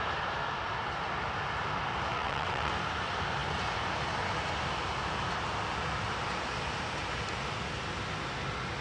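Boeing 737-800's CFM56 turbofan engines at taxi power: a steady rushing jet noise over a low rumble.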